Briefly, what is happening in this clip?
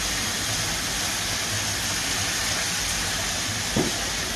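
Gilbaka fish pieces and curry paste sizzling in an open frying pan, a steady hiss.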